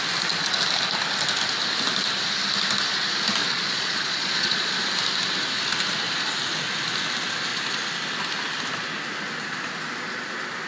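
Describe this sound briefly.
Model trains running on the layout's track: a steady whirring rattle of small wheels and motors on the rails.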